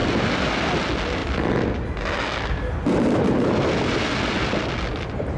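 Aerial firework shells bursting overhead. Each burst opens suddenly and is followed by a long crackle that fades over a couple of seconds, with a fresh burst about three seconds in.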